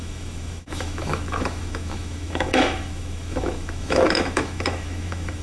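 Plastic toys on a baby's activity saucer clicking and rattling as the baby handles them: scattered clicks, the loudest about three seconds in and a quick cluster a little after four seconds, over a steady low hum.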